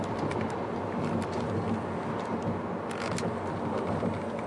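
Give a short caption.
A car driving along, heard from inside the cabin: steady road and engine noise with a steady low hum, broken by scattered light clicks and rattles.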